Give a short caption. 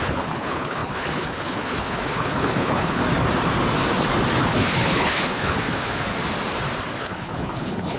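Sea surf breaking and washing over a rocky shore, rising and falling in slow surges, with wind buffeting the microphone.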